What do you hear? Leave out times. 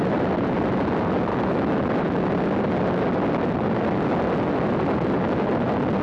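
Steady, loud rush of airflow on the microphone mixed with the drone of a Mooney M20C light plane's engine in cruise flight.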